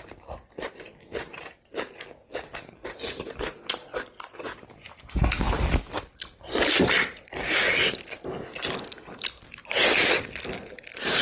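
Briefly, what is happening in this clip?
Close-up eating sounds.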